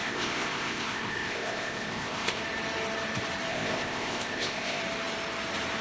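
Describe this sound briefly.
Automatic horizontal hydraulic baler running, a steady machine hum with several whining tones.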